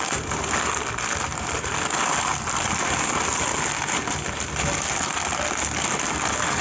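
Black plastic mailer bag and bubble wrap crinkling and rustling unevenly as they are handled and pulled open, with small irregular crackles.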